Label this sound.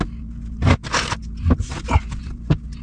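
cordless drill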